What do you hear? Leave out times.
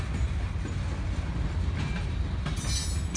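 Freight train's covered hopper cars rolling past, a steady low rumble with the wheels clicking over rail joints.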